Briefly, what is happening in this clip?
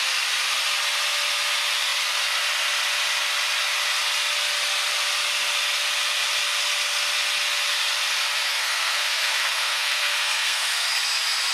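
Angle grinder with a thin cutting disc cutting slits along a hose, the slots that will let wort filter through.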